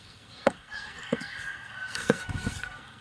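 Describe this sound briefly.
Steel cleaver chopping pickled mustard greens on a wooden chopping board.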